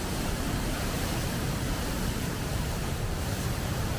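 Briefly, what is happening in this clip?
The Rhine Falls' water rushing and churning at close range: a loud, steady noise that does not let up.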